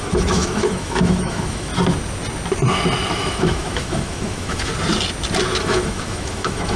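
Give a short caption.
Irregular small clicks, taps and rustles of hands working plastic printer parts and thin wiring while fitting a small wire connector.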